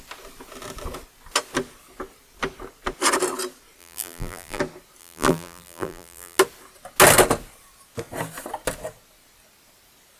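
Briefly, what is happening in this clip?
Plastic top cover of an Apple ProFile hard drive case being worked loose and lifted off: scattered knocks, rubs and scrapes of plastic against the chassis.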